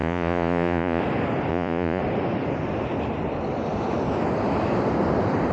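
Ocean surf washing on a sandy beach, a steady wash of noise, with some wind on the microphone.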